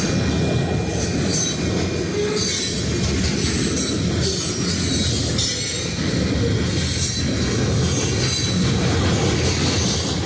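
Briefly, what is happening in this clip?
Coal hopper cars of a long freight train rolling steadily past: a continuous rumble of steel wheels on rail with irregular clicks over the rail joints and a faint thin wheel squeal.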